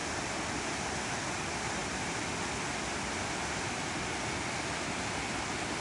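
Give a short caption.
Waterfall pouring: a steady, loud rush of falling water with no break or change.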